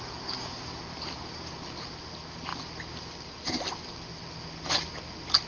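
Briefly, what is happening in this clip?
Swimming-pool water at the camera.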